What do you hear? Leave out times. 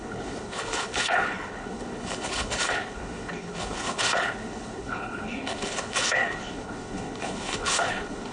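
A hammered-finish chef's knife chopping onion on a wooden cutting board.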